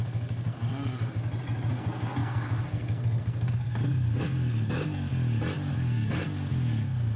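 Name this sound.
motorcycle exhaust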